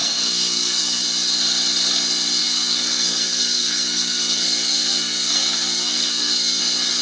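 Aoyue soldering smoke absorber's fan running steadily: an even airy hiss with a steady hum beneath it.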